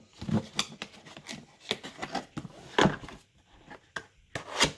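A cardboard motherboard box being closed and handled: a string of soft knocks and scrapes, the loudest about three seconds in and again near the end.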